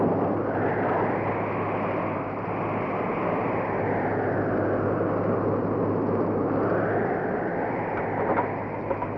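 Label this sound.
wind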